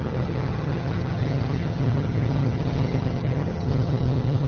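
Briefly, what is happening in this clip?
Sonalika DI 47 RX Sikander 4WD tractor's diesel engine running steadily under load, driving a 6-foot rotavator through its PTO shaft, with the clatter of the rotavator tilling dry, cloddy soil.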